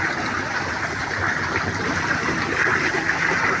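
Steady rush of running water, as from a small stream or channel flowing close by.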